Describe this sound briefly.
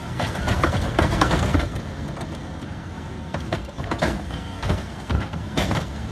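Garbage truck running at the curb with repeated sharp clanks and knocks, the sound of its Curotto Can automated arm handling carts.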